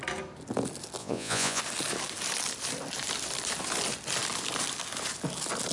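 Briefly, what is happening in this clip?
Plastic stretch-wrap film crinkling and tearing in irregular bursts as it is slit with a utility knife and pulled off a cardboard box.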